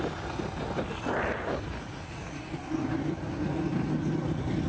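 Motor vehicle running on a road, a loud low rumble of engine and road noise, with a brief rush of noise about one and a half seconds in and a steadier engine hum in the second half.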